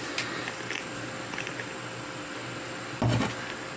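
A small three-jaw lathe chuck being worked by hand with its chuck key while the jaws are refitted: a few faint clicks in the first second, then one sharp knock a little past three seconds in.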